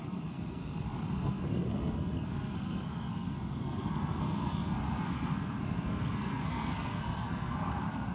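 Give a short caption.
McDonnell Douglas MD-83's two rear-mounted Pratt & Whitney JT8D turbofans spooling up to takeoff thrust as the jet starts its takeoff roll.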